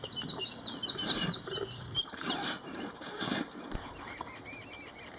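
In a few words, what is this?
bird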